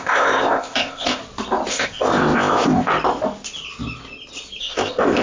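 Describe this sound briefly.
Broody mother hens clucking and calling their chicks to food while pecking feed from plastic dishes, their beaks tapping the plates in quick clicks. Chicks peep softly now and then.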